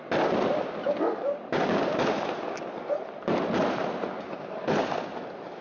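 Aerial fireworks bursting: a string of sharp bangs about once a second, each fading away over about a second before the next.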